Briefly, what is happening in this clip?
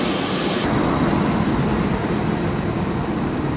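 Turbofan jet engines of an RAF C-17 Globemaster III running steadily, a broad rush with faint high whining tones.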